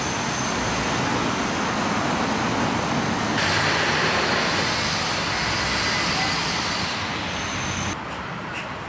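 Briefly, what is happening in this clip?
Steady road traffic noise from a nearby street.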